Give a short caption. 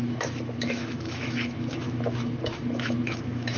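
A metal spoon mashing bananas in a bowl, clinking and scraping against the bowl's sides in irregular clicks.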